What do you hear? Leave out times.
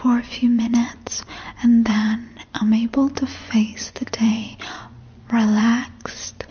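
A woman speaking in a soft, whispery voice, in short phrases broken by breathy pauses.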